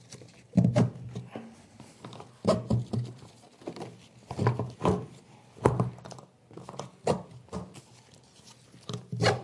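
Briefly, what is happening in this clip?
Kayak seat straps being clipped to the deck attachment points and cinched tight.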